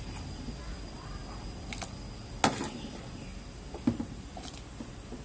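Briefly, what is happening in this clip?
Scattered light clicks and small plops at irregular intervals as mushrooms are dropped into an aluminium pot of water, over a faint low background hum.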